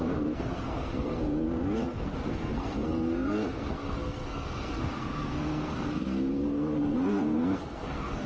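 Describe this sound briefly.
Motorcycle engine running hard and revving up and down continuously as the throttle is worked.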